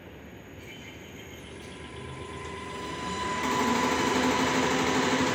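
Common-rail injector test bench starting up: its drive motor and Bosch high-pressure pump spin up, growing louder over about three seconds into a steady hum and whine as rail pressure builds for an injector test at 1,350 bar. A single sharp click comes near the end.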